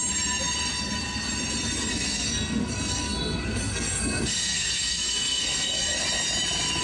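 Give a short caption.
Freight train of covered hoppers and tank cars rolling slowly past, its wheels squealing in several steady high-pitched tones over a low rumble.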